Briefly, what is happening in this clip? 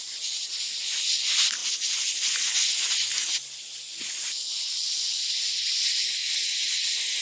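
Airbrush spraying paint.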